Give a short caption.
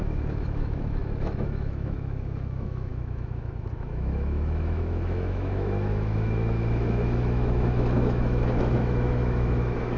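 GY6-type 50cc four-stroke single-cylinder scooter engine running while riding.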